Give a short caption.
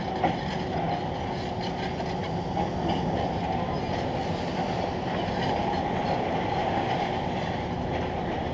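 Steady rumble of heavy construction machinery, with scattered metallic clanks and knocks.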